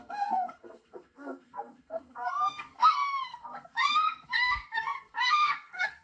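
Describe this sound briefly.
Young puppies whining and yelping in short, high-pitched, rising-and-falling calls, one after another almost without a break.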